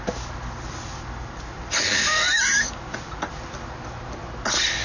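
A man's breathy laugh: a loud burst of air with a wavering voice about two seconds in, lasting under a second, then a shorter, softer puff of breath near the end. A few faint clicks come at the start.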